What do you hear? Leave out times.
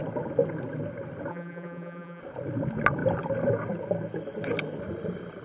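Scuba diver's regulator breathing heard underwater through the camera housing.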